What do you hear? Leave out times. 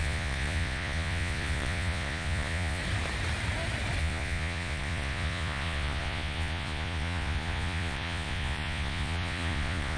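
Steady rain falling on a flooded street, over a constant low rumble of traffic.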